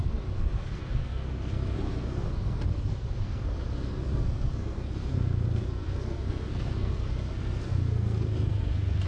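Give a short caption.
Inline skate wheels rolling over rough concrete with wind buffeting the microphone: a steady low rumble that keeps rising and falling.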